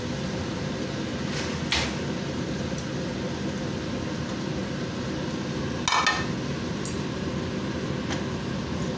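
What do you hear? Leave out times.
Chicken pieces sizzling steadily in hot oil in a frying pan, with a few short sharp knocks.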